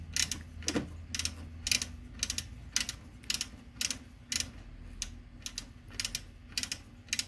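A detented rotary knob on a Data Precision 8200 DC calibrator clicking step by step as it is turned, a few clicks a second, over a low steady hum.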